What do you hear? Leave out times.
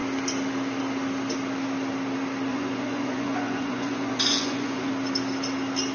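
Steady machine hum in a machine shop, with a few sharp metal clinks as steel tooling is handled at a horizontal boring mill's boring bar.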